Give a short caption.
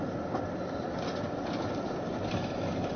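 Steady road and engine noise heard from inside a moving vehicle's cabin.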